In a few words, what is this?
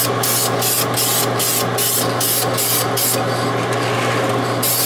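spray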